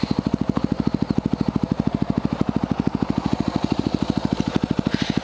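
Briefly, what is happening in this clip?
A 2010 Yamaha WR250R's single-cylinder four-stroke engine, breathing through an FMF Q4 full exhaust, runs at a steady speed.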